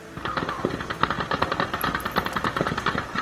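Distant gunfire from automatic weapons: rapid, irregular strings of shots that start about half a second in and go on almost to the end, over a background hiss.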